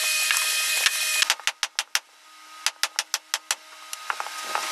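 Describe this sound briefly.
Handsaw cutting through a log in steady strokes.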